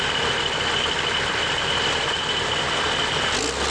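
Tractor-pull tractor's diesel engine running steadily with a high whine over it, then revving up about three and a half seconds in as black smoke puffs from the exhaust stack.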